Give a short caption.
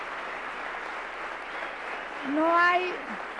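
A large audience applauding steadily.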